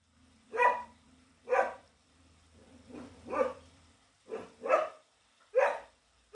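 English Setter barking repeatedly at an intruder she is standing her ground against, about nine short barks roughly a second apart, some coming in quick pairs.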